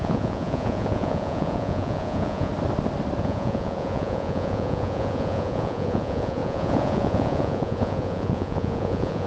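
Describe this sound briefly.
Motorcycle riding at road speed: steady wind rush on the microphone over the engine's drone, whose note rises and falls gently as the speed changes.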